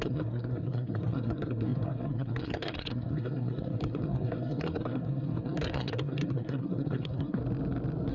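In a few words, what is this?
bicycle ride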